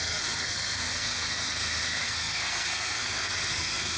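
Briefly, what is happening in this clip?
Pressure washer's high-pressure jet blasting chewing gum off a concrete sidewalk: a loud, steady hiss with a low hum underneath.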